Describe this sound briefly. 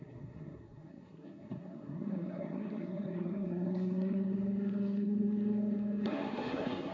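Armoured military vehicles' engines running as they drive.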